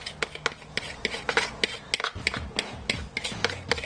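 A utensil scraping pancake batter out of a plastic mixing bowl: quick, irregular scraping strokes, several a second.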